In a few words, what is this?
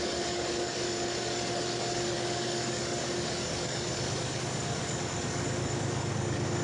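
diesel locomotive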